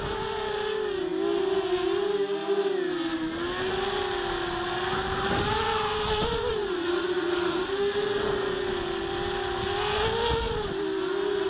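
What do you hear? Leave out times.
Walkera Runner 250 racing quadcopter's four brushless motors and propellers whining close to the microphone, the pitch rising and falling over and over as the throttle is corrected. Gusts of wind rumble on the microphone, with a faint steady high whistle above.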